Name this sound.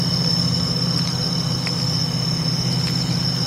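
crickets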